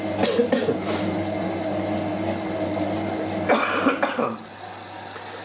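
A person coughing, in short bursts about half a second in, about a second in, and again near four seconds in; the cougher is down with a cold. Under the coughs, a Hotpoint 9530W washing machine's motor hums steadily as the drum tumbles on its wash action, then stops about four and a half seconds in.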